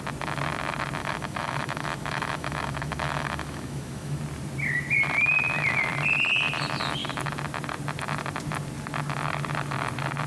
Boulevard Armand Duportal, Toulouse, France - Loud speaker crackling
Drone air conditioner, crackling on the loud speaker, bird